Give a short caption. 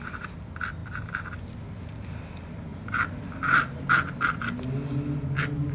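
HB graphite sketch pencil scratching short strokes across a textured canvas panel.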